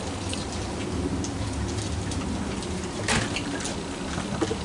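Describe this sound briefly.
A few sharp clicks and knocks over a faint, steady background.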